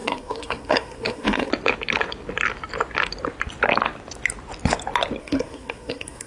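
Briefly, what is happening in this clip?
Close-miked chewing of raw honeycomb and tapioca pearls.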